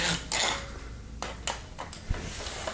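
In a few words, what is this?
bolt and tool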